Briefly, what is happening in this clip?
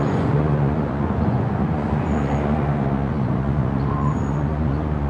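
SEPTA electric multiple-unit commuter train approaching on the Northeast Corridor.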